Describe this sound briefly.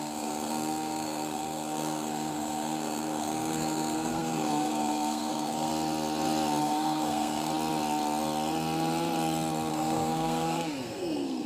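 Chainsaw running at high revs while cutting tree branches, its pitch wavering a little under load.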